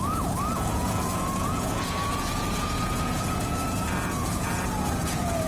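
Emergency vehicle sirens: three quick rising sweeps at the start, then slow rising and falling wails, with a second siren gliding down over it in the second half. A steady rushing noise runs underneath.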